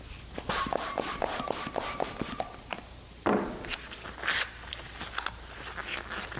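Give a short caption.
Hand pump inflating a long latex twisting balloon.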